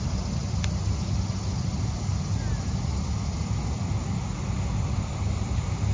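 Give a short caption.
A 3-wood striking a golf ball off the fairway.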